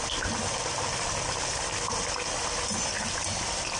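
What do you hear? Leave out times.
Thick-cut potato fries frying in a steel pan of oil on their first, half-fry stage: a steady bubbling fizz with scattered small pops. A wire skimmer turns them.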